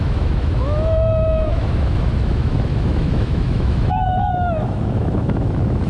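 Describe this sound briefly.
Wind rushing over the microphone of a moving car, a heavy, steady roar.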